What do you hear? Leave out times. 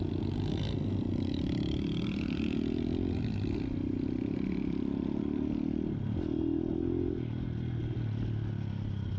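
Small single-cylinder motorcycle engine ridden along a bumpy dirt trail, its pitch rising and falling as the throttle opens and closes, with rattling from the bike over the rough ground.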